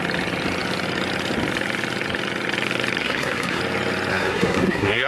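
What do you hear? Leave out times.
Motorcycle engines and road noise while riding in a group.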